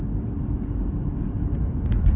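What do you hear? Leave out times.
Inside an airliner's cabin during the landing roll: a steady low rumble of the engines and of the wheels running along the runway.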